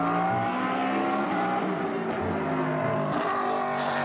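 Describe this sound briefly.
Aston Martin Vantage GT race car's V8 engine running at high revs through a corner.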